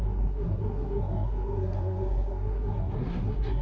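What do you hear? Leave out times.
Bobcat T650 compact track loader's diesel engine running under load, heard from inside the cab, with a wavering whine over a low rumble.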